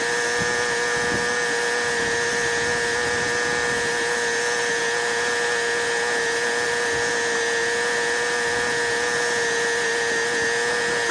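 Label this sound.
power tool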